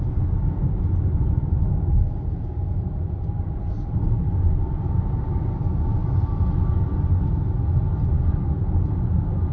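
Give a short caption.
Steady cabin noise of a Kia Sportage (NQ5) cruising at about 95 km/h on a concrete expressway: a low tyre-and-engine rumble with a faint steady hum over it.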